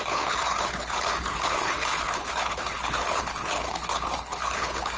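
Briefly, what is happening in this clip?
Heihox hand coffee grinder's steel burrs grinding whole coffee beans on the coarsest setting as the crank is turned.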